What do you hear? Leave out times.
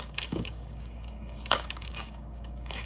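Tarot cards being shuffled and handled: a scatter of soft clicks and brushing rustles.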